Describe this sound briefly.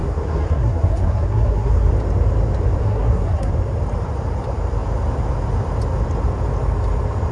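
Steady low rumble of a semi truck's engine and road noise, heard inside the cab while driving at highway speed.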